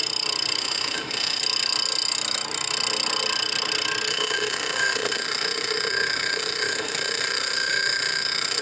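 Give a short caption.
Wood lathe running with an off-centre mounted spindle blank.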